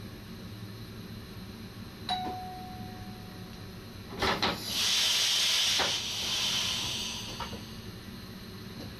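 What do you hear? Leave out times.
Inside the cab of an NS SGM Sprinter electric train: a steady low rumble.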